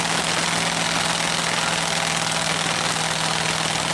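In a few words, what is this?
race car engine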